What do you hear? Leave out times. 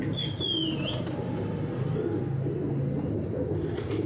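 Several domestic pigeons cooing steadily, their low coos overlapping without a break.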